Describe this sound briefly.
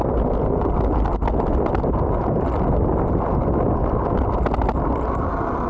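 Ride noise on a bicycle-mounted camera: a steady rumble of tyres and air on the microphone, with irregular clicks and rattles as the bike and camera mount jolt over the road surface.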